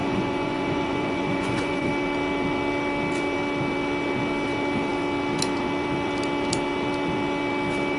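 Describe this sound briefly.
A steady hum made of several fixed tones over a low haze, with a few faint, short clicks scattered through.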